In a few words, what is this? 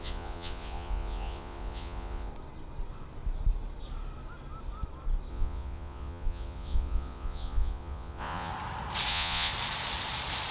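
sprayer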